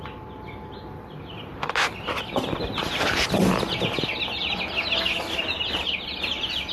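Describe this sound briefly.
A brood of newly hatched Aseel chicks peeping continuously in rapid high calls. Several loud knocks and rustles of handling cut in now and then.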